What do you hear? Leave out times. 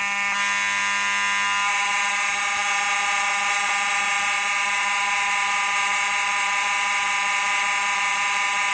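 Two Faraday 6226-W mechanical fire alarm horns sounding together with a loud, steady, buzzing blare.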